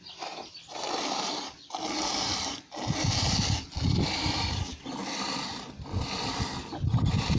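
Goat being hand-milked: streams of milk squirting into a steel pail that already holds milk, a hiss with each pull in a steady rhythm about once a second. From about two and a half seconds in there are low thuds and rustling as well.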